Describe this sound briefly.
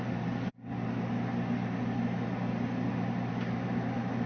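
Steady low hum of a kitchen motor running.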